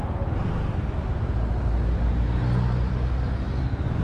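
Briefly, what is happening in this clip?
Motor scooter engine running with wind and road noise on a helmet-mounted camera mic while riding.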